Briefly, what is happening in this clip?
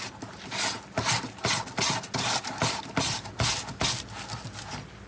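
Sanding block rubbed in quick back-and-forth strokes over a painted surface, in runs broken by short pauses: distressing the light top coat to bring the dark paint beneath back through.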